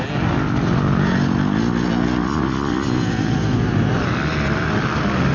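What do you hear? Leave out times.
Several MX2 motocross bikes racing on a dirt track, their engines revving up and down in overlapping rising and falling whines as they accelerate and jump.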